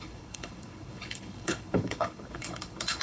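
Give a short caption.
Sharp clicks and rattles of small plastic makeup items being handled and picked through.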